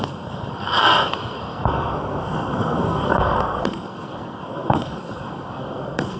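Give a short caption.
Aerial firework shells bursting in a display.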